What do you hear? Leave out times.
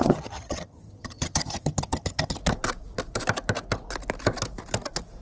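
Metal putty knife scraping quick-setting repair compound out of a plastic tub and onto concrete: a quick, irregular run of short scrapes and clicks.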